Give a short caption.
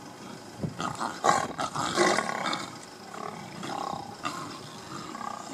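Lions growling over a buffalo carcass as they squabble while feeding, in irregular outbursts.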